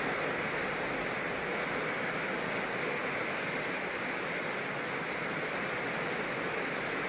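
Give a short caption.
Heavy rain pouring down steadily onto wet pavement and puddles, an even, unbroken hiss.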